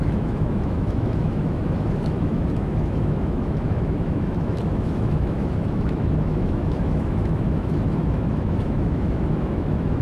waters, as living structures, are in constant change. this is monstrous drone of dam